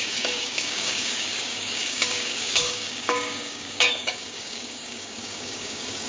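Prawns sizzling as they fry in mustard oil in a kadai, stirred with a metal spatula that clinks against the pan about four times in the middle.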